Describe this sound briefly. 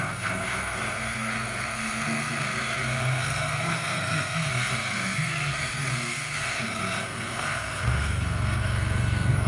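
Gravity-feed airbrush spraying paint: a steady hiss of compressed air and atomised paint.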